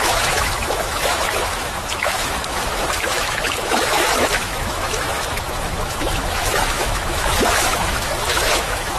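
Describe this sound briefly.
Small stream babbling and gurgling over stones.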